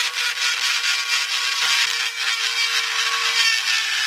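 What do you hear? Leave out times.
Dremel rotary tool running with a steady whine while its bit grinds a cast-in arrow marking off a spoke of a Kawasaki Ninja front wheel, stripping the wheel ahead of primer.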